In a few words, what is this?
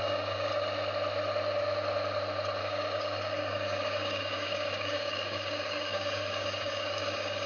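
electric motor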